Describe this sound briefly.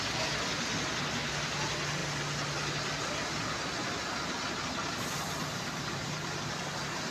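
Diesel bus engine idling: a steady low hum with an even hiss over it.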